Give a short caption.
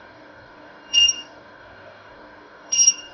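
Touch-control panel of a glass-ceramic hob beeping as a finger presses it to set the cooking zone: five short, high beeps at uneven intervals, one press per beep.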